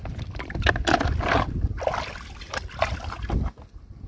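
Shallow water sloshing and splashing irregularly as hands and legs move through it, over a low rumble that stops sharply near the end.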